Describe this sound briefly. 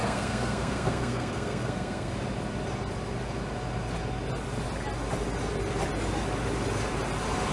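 Diesel regional multiple unit running slowly past at close range: a steady engine hum with wheel and running noise.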